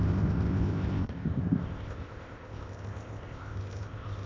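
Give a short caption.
Motor vehicle engines passing.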